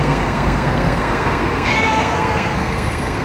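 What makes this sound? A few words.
cat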